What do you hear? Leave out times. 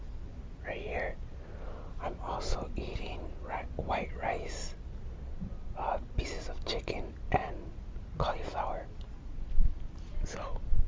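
A man whispering close to the microphone, with a few sharp pops on the strongest sounds.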